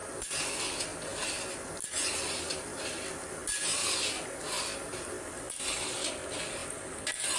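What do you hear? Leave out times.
Flat metal spatula scraping and stirring thickened, crumbly milk solids (mawa) around a large iron wok.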